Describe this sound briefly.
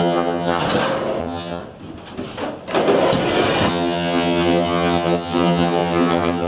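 Sliding observatory roof pushed open by hand, its fixed casters rolling along an extruded aluminum track.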